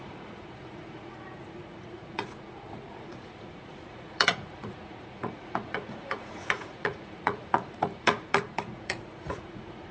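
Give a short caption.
Steel spoon clinking against the bowl while stirring flour and water into a thin paste: a few scattered clinks.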